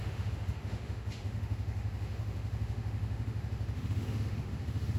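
An engine idling: a steady, low, rapidly pulsing throb.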